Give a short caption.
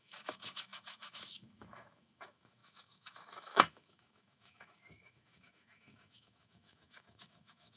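Small brush scrubbing metal camshaft bearing caps from a VW Golf GTI 16V head in a tray of petrol, in short bursts of strokes, working thick gritty old oil off them.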